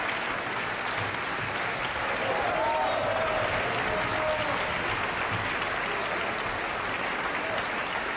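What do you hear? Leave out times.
Concert audience and orchestra applauding, a steady dense clapping, with a few voices calling out over it.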